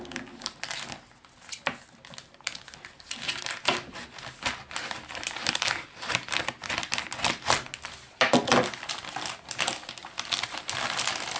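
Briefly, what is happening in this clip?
Plastic postal envelope and parcel packaging being opened by hand: irregular crinkling and rustling in uneven bursts, with some tearing as a strip is torn off, and a couple of quieter pauses.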